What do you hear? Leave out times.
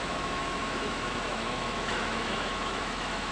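Incinerator's centrifugal blower and ductwork running: a steady rushing noise with a constant high whine.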